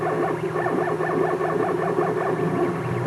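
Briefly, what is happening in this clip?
3D printer's stepper motors whining as the print head makes quick short moves while printing: several steady tones with rapid stutters.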